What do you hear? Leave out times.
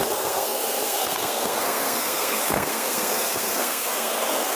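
Self-service car wash high-pressure lance spraying foamy water onto a car's bodywork: a loud, steady hiss of spray, with scattered small knocks.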